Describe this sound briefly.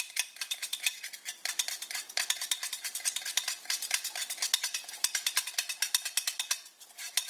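A spoon beating sugar with a splash of the first espresso in a small stainless steel pitcher: rapid, continuous clinking strokes against the metal sides, whipping it into the sugar foam (espumita) for Cuban coffee.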